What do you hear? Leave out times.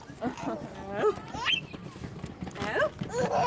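Voices of young children and adults chattering and calling out, some high-pitched, mixed with scattered clicks and knocks.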